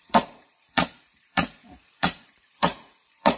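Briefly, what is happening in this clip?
Repeated chopping with a blade into wood. After a few scattered knocks.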